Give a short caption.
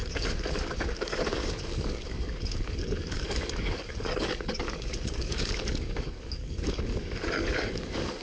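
Mountain bike descending a dirt trail at speed: wind buffeting the microphone and knobbly tyres rolling over dirt, with frequent knocks and rattles from the bike over bumps.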